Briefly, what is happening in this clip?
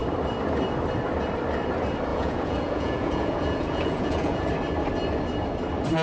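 Alco RS-3 locomotive's V12 diesel engine running and its wheels rolling on the rails, heard from inside the cab.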